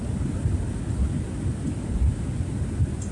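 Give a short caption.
Boeing 737 landing roll heard from inside the cabin.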